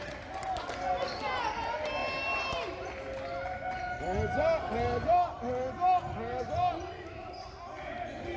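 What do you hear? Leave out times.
Basketball game in a gymnasium: a ball bouncing on the hardwood court amid shouts and chatter from players, benches and spectators, echoing in the hall.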